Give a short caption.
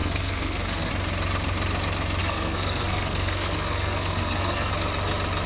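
Diesel tractor engine running steadily, heard close up from the driver's seat, with a constant low hum.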